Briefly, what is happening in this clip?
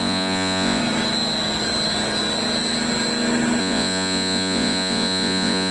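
Spindle of a MotionMaster SB55X five-axis CNC router running with a steady whine over a constant machine noise.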